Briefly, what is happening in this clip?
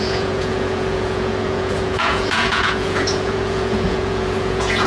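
Water running in the toilet's supply plumbing just after it is turned back on: a steady hiss with a faint steady hum.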